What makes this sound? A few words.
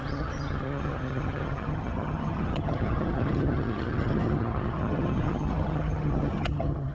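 engine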